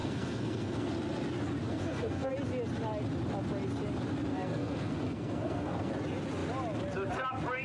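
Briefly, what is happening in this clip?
A field of dirt-track modified race cars running laps together on a dirt oval, a steady mass of engine noise whose pitch rises and falls as the cars pass through the turns.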